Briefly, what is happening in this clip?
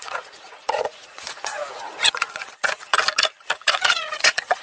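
Sharp metal knocks and clatter from the dismantled cabinet of a chest deep freezer being pried apart with a metal rod.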